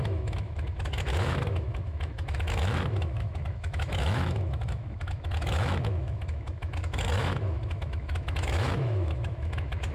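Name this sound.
car engine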